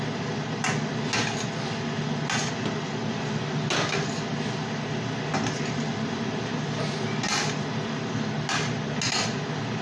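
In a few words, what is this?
frying pan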